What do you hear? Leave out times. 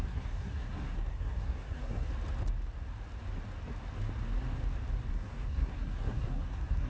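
A vehicle driving along a wet dirt track: a steady low rumble of engine, tyres and wind, with light rain ticking on the vehicle.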